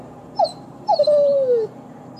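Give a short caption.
Wolf whimpering: a series of high whines that mostly fall in pitch, some wavering.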